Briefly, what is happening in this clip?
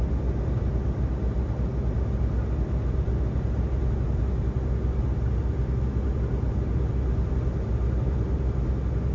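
Semi truck's engine and road noise droning steadily inside the cab while driving, a constant low hum with no change in pitch.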